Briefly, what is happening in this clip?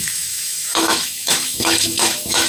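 Mustard seeds, chana dal and urad dal sizzling faintly in hot oil in a kadai.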